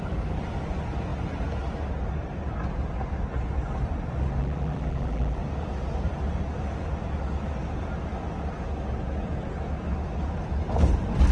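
Car driving slowly, heard from inside the cabin: a steady low rumble of engine and tyre noise, with a few short thumps or bumps near the end.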